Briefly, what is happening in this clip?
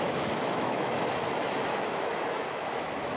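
Long freight train running past at speed: a steady rumble of steel wheels with a clickety-clack of the wagons' wheels crossing rail joints.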